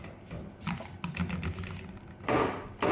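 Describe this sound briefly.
Chef's knife slicing green chili peppers on a plastic cutting board.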